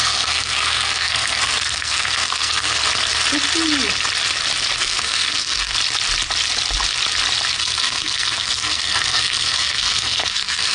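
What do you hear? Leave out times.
Whole trout frying in hot oil in a cast-iron skillet: a steady, fairly loud sizzle.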